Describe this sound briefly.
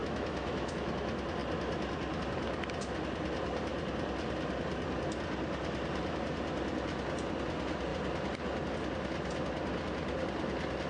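Container wagons of a long freight train rolling past, making a steady, dense rattle of steel wheels on the rails with a few sharp ticks.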